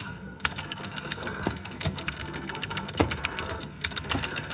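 Arcade cabinet push-buttons being mashed: rapid clicking of the buttons' switches, with a short pause about half a second in, over a steady low hum.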